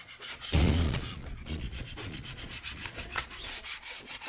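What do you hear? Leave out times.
Sandpaper being rubbed by hand along the edge of a concrete ledge: a steady run of quick rasping back-and-forth strokes.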